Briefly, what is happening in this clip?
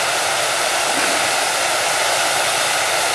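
Small creek waterfall: water spilling over rocks in a steady, even rush.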